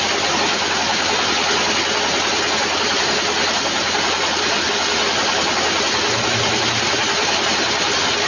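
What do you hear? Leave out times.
A diesel-driven sawmill band saw running and ripping a long wood beam, a loud steady mechanical din.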